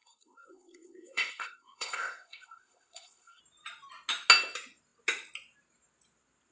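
Metal fork and spoon clinking and scraping on a ceramic plate: a few separate clinks, the loudest about four and a half seconds in with a brief ringing.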